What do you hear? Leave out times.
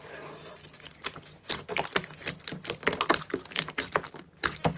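Hands squeezing and kneading thick slime: wet squelching with dense, rapid clicks and crackles.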